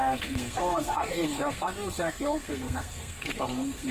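A man talking: speech only, no other sound stands out.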